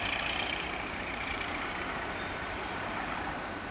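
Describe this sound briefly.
Class 37 diesel locomotive running as it hauls coaches slowly over pointwork, a steady low rumble.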